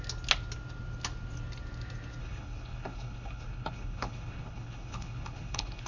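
Scattered light metallic clicks from a socket ratchet turning out the starter's lower 14 mm mounting bolt, which has already been broken loose. A steady low hum runs underneath.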